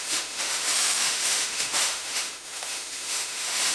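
Rustling of a hockey jersey and its packaging as it is handled, unfolded and lifted up, in a series of irregular rustles.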